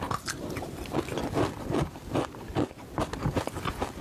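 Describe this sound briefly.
Close-miked biting and crunching of shaved ice heavily coated in purple sweet potato powder, a dense run of crisp crunches and chewing.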